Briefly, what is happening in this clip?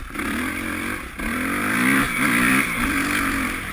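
Dirt bike engine under way, heard from on the bike itself, climbing in pitch and dropping back again several times as it accelerates through the gears, with wind rushing over the microphone.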